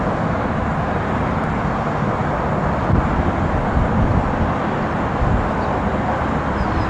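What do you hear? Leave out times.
Steady rumble of jet aircraft noise, with uneven gusty low-end rumble over it.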